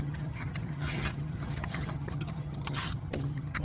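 Murmur of spectators' voices at a baseball field, with one sharp pop a little over three seconds in: a pitch smacking into the catcher's mitt.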